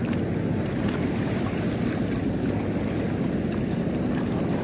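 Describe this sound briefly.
Steady low rumble of wind and sea water under a faint steady hum.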